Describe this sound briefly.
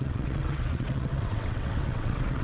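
Motorcycle engine running steadily while being ridden, a continuous low engine note with road noise over it.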